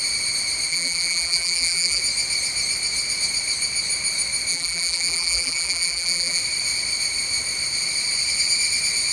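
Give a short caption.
A chorus of higurashi, evening cicadas (Tanna japonensis), calling at dusk.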